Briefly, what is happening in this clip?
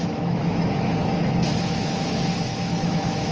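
Gravity-feed spray gun spraying clear coat onto a motorbike fairing panel, its air hiss starting and stopping with the trigger in several passes.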